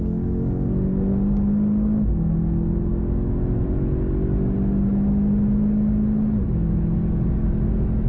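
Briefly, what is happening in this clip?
VW Golf 7 GTI TCR's turbocharged 2.0-litre four-cylinder pulling hard under full throttle.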